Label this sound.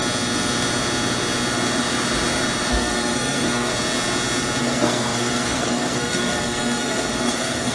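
welding arc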